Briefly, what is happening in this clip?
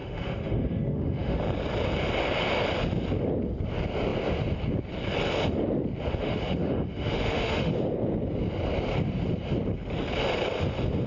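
Loud wind rushing over a skier's camera microphone during a downhill run, mixed with the hiss of skis sliding on snow; a steady rumbling noise that swells and dips.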